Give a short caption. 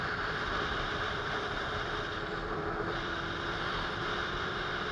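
Motorcycle under way, heard from the bike itself: loud wind rush over the camera microphone with the engine note underneath.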